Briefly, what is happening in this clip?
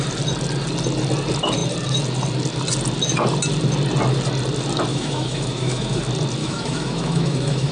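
Spiced chickpea broth boiling hard in a pot with a heap of rice just added: steady bubbling with scattered small pops, over a low steady hum.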